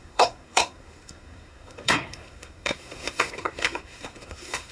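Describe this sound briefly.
Hario Mini Slim hand coffee grinder being handled as the ground coffee is tipped and knocked out into the paper filter: a few sharp knocks.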